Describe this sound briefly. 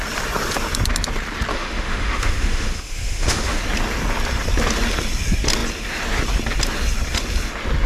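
Mountain bike riding fast down a rough dirt-and-rock trail: knobby tyres grinding over dirt and rock, with the bike rattling and knocking over bumps, under steady wind rumble on the microphone.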